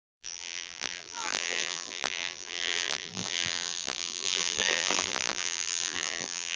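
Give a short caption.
Bare feet walking over grass and loose stones.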